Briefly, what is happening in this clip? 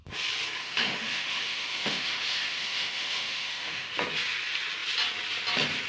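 Raw chicken pieces sizzling in hot oil with onion and garlic in a stainless steel pot, being browned.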